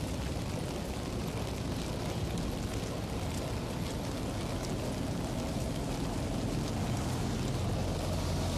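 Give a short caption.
Steady rain falling on a city street, with many fine drop ticks.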